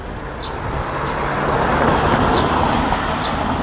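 A car (a Mercedes-Benz E-class wagon) drives past close by. Its engine and tyre noise swells to a peak a little past halfway, then fades as it moves away.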